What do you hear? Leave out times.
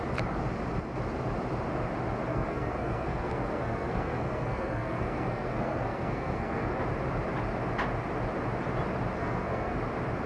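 Steady low hum and rumble of a train standing at a station platform, heard from beside the carriage.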